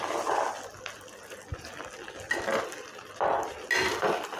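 A spoon stirring thick, cheesy risotto in an earthenware pot: irregular scrapes and knocks of the spoon against the pot, with two sharper knocks near the end.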